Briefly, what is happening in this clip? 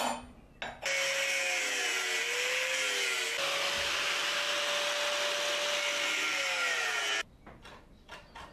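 Angle grinder with a thin cutting disc cutting slots into a flat steel masher blank held in a vise.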